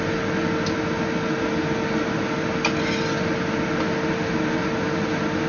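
A metal spatula scraping and tapping against a wok a few times, over a steady mechanical hum with a constant tone.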